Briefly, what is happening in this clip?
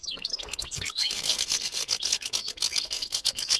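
European goldfinches twittering and singing.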